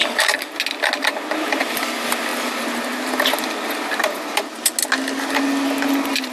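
Light metal clinks and knocks as a motorcycle swingarm pivot bolt is worked through the frame and swingarm mounts, irregular, over a low steady hum.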